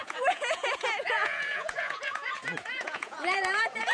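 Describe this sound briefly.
A group of people yelling, shrieking and laughing together.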